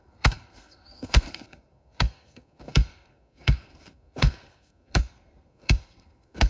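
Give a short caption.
Hand tamper with a long wooden handle driven down into a gravel bed, compacting it.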